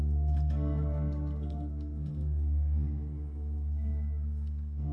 Camp Exodus - Balz is playing the tapes at the Camp Exodus
camp exodus is a performative architecture, a temporary laboratory, an informative space station in the format of a garden plot.
orientated on the modular architectures and "flying buildings", the camp exodus compasses five stations in which information can be gathered, researched, reflected on and reproduced in an individual way. the camp archive thus serves as a source for utopian ideas, alternative living concepts, visions and dreams.
Balz Isler (Tapemusician) was invited to experiment with Gordon Müllenbach (Writer).
Berlin, Germany, 15 August, 15:15